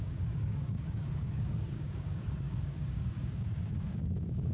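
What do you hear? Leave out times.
Wind buffeting the microphone.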